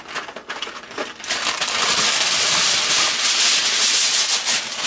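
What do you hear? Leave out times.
Aluminum foil being pulled from the roll and crinkled and folded by hand into a strip: a loud, continuous crinkling and rustling with sharp crackles.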